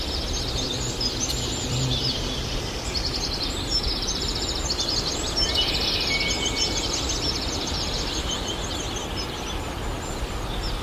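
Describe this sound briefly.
Several small songbirds chirping and trilling without pause, their rapid high calls overlapping over a steady low background hiss.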